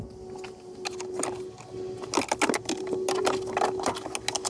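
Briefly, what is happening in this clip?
Clicks, knocks and metallic clatter of hand tools and plastic seat trim pieces being handled on a car's folded rear seat and cargo floor.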